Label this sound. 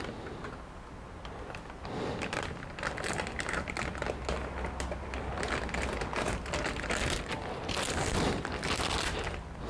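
plastic bag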